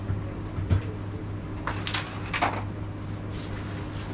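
Carrom striker flicked across the wooden board: a sharp knock about a second in, then a few lighter clicks of striker and carrom men, over a steady low hum.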